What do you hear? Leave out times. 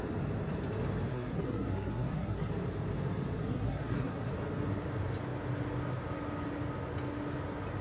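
Electric blower running steadily, forcing air into a metal-melting furnace.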